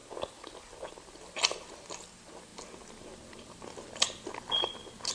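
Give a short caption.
Close-miked chewing of spicy instant noodles and momo chili: wet smacks and small crunches in irregular short bursts.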